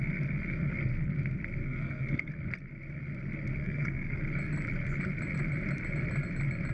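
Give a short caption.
Steady rushing noise of a bicycle being ridden along wet roads: tyre hiss on the wet surface and wind on the microphone.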